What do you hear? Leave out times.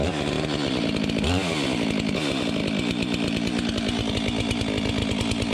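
Stihl MS 462 two-stroke chainsaw being pull-started: a few short bursts.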